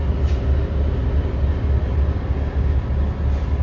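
Steady low rumble of ship engines and machinery, with a couple of faint brief hisses about half a second in and again near the end.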